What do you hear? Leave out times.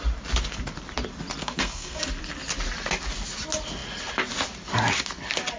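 Tight black disposable gloves being pulled on and worked over the hands: rubbery rustling and stretching, with many sharp, irregular snaps of the glove material.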